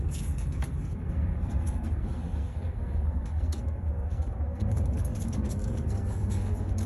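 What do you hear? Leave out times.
A ferret's claws scrabbling and scratching, with irregular light clicks and scuffles as it scrambles over a dog's fur and across a hard floor.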